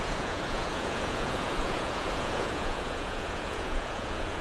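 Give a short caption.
Small Gulf of Mexico waves breaking and washing up the sand: a steady rush of surf, with wind rumbling on the microphone.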